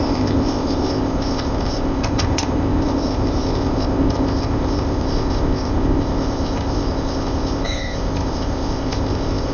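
A few faint, light clinks of a utensil against a cooking pot about two seconds in, during stirring of raspberry compote, over a steady low hum.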